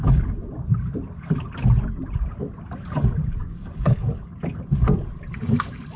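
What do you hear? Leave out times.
Water slapping against a small boat's hull.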